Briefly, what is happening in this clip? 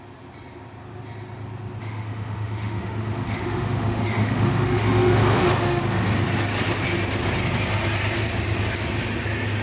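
Metro-North diesel-hauled push-pull train passing close by the platform.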